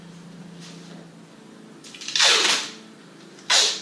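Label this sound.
masking tape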